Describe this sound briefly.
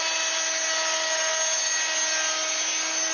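Handheld electric router running steadily with a high whine as its 1.5 cm bit cuts a groove along a curved wooden table rail.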